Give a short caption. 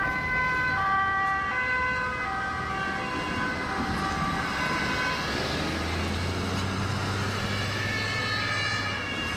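Emergency vehicles go by with two-tone sirens alternating between two pitches, over the noise of their engines and tyres.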